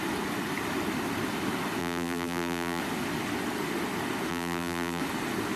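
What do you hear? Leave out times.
Shallow rocky river flowing over stones and small rapids: a steady, even rush of water.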